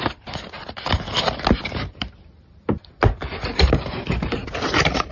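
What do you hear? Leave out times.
Origami paper being folded and pressed by hand into a pleated tessellation: continual crinkling and rustling with sharp creasing crackles, broken by two short pauses.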